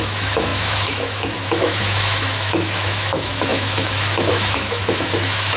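Diced red onion and garlic sizzling in oil in a non-stick wok while being stirred with a wooden spoon, the spoon knocking and scraping against the pan in many short clicks over a steady hiss.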